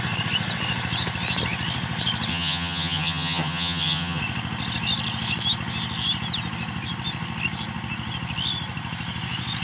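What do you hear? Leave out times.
CHANG TUO 12-horsepower power tiller's single-cylinder diesel engine running steadily under load while tilling, growing gradually fainter as the tiller moves away.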